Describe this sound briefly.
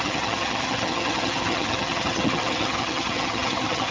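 Homemade Newman motor running steadily on 12 volts, its coils switched by a transistor circuit instead of a commutator. It gives a fast, even whir and runs smoothly.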